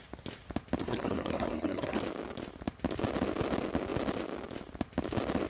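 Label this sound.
fireworks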